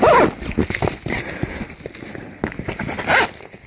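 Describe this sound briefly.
Zipper on the door of a canvas army tent being pulled open in several strokes, with the wet canvas flap rustling as it is pushed aside.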